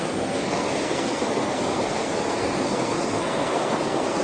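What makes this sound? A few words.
waterfall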